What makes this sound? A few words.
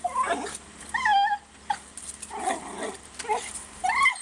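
dog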